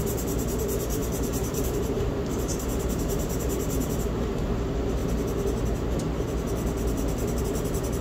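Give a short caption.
Charcoal scratching across drawing paper in faint, steady shading strokes, broken by a few short pauses, over a low steady room hum.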